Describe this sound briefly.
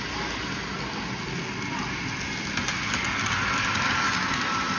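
Toy electric train running on its track.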